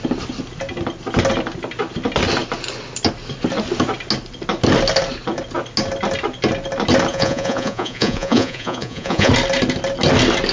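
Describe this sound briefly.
Non-scratching scraper tool scraping and picking at a stubborn sticker on a DJ mixer's top plate: quick scratchy scrapes and small clicks in bursts.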